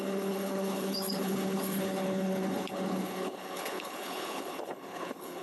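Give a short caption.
Rail vehicles running through snow, steam rotary snowplow Xrotd 9213 with its train: a steady low hum under rushing wind and snow noise, with a few sharp knocks.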